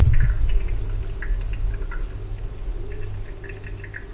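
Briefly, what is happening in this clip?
De'Longhi Clessidra drip coffee maker brewing.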